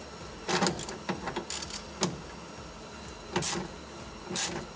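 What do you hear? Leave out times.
Hand ratchet backing out a threadlocked Torx 50 seat-belt anchor bolt in short strokes.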